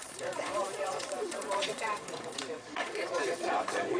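Indistinct talking of people in the background, with one sharp click about three seconds in.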